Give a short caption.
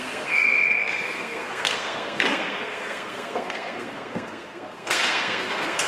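Ice hockey rink sounds.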